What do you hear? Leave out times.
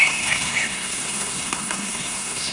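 Hot oil sizzling as sliced onions and green chillies fry in a metal pot, with a steel ladle stirring and scraping.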